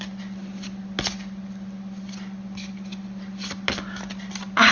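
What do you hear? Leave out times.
Paper flashcards flipped by hand, giving a few sharp, separate clicks as one card is pulled from the pack and slapped on top of another, over a steady low hum.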